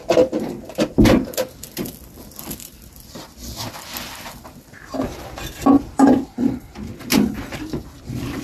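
Scattered light knocks and rustles of household items and bedding being handled, with two louder short sounds about six seconds in.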